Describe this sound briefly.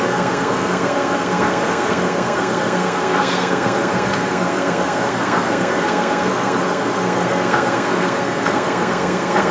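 Stepper motors of a CNC pen-drawing machine humming steadily as they drive the pen across the paper.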